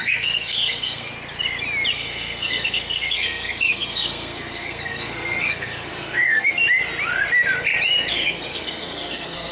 Badegasse, Bad Berka, Deutschland - Beneath the Park Floor
*Stereophony AB (length 365mm)
Varied bird vocalizations, drones of cars and aircraft.
Recording and monitoring gear: Zoom F4 Field Recorder, RODE M5 MP, AKG K 240 MkII / DT 1990 PRO.
Landkreis Weimarer Land, Thüringen, Deutschland, 9 May